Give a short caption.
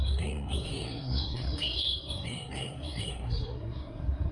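Red-whiskered bulbul singing in its cage: short chirps and whistled phrases follow one another almost without pause.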